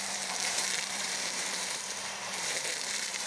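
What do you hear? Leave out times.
EGO Power+ cordless brush cutter running steadily, its electric motor whining with a slightly pulsing pitch while the spinning head hisses through tall grass.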